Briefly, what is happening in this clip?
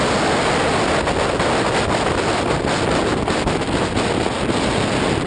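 Steady heavy wind rush on an onboard camera's microphone from an Opel Speedster driven at speed, with its engine and tyre noise blended in underneath.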